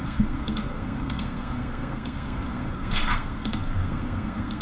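Computer mouse clicks, faint and spaced about a second apart, with one louder click a little past the middle, over quiet room tone.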